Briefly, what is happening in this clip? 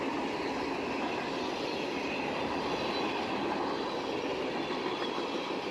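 Freight cars of a mixed train rolling past close by: steady, loud noise of steel wheels on the rails.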